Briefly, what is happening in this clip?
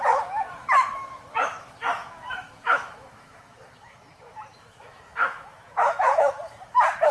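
A pack of boar-hunting dogs barking and yelping in rapid, overlapping bursts.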